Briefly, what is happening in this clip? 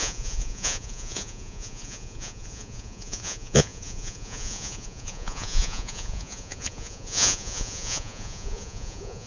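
Mini pig rooting in grass, giving irregular short sniffs and snuffles with its snout.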